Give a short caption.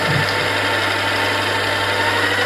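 Milling machine's spindle motor running steadily with a whine.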